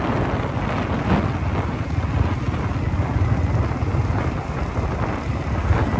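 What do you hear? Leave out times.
Riding noise from a moving motorcycle: wind rushing over the microphone over a steady low rumble of engine and road.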